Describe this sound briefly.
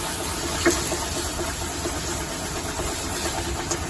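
Beaten eggs sizzling in a hot frying pan while being stirred, a steady hiss with a few light taps of the utensil against the pan.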